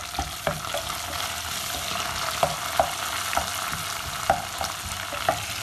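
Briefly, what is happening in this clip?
Sliced onions, curry leaves and rampe (pandan) leaves sizzling in hot coconut oil in a pot, a steady frying hiss, stirred with a wooden spatula that clicks against the pot now and then. This is the tempering stage of a Sri Lankan curry.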